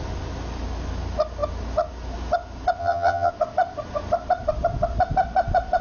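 Yellow rubber chicken toy squeezed over and over, giving short squeaky honks: a few spaced ones from about a second in, then a quick run of about five a second.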